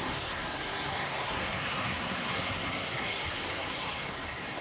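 Yamaha R15 motorcycle's single-cylinder engine running steadily at low speed, mixed with a steady rush of road and wind noise.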